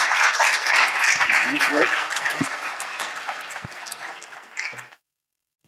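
Audience applauding, the clapping dying away gradually over about five seconds before cutting off suddenly.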